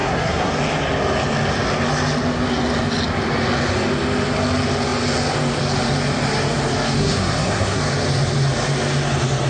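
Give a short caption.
USRA B-Modified dirt-track race cars running at race speed, a loud, continuous engine sound whose pitch rises and falls slightly as they circle the track.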